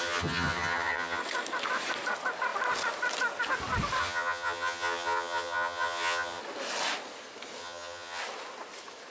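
A chicken clucking in a quick run of short calls for about five seconds, then stopping. Under it is the soft squelching and rustling of dough being kneaded by hand in a plastic tub.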